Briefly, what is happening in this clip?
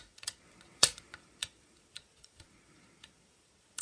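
Lock pick and tension wrench working in the keyway of an old Eagle mailbox pin-tumbler lock: sharp, irregular metal clicks and light scraping as the pins are lifted and set.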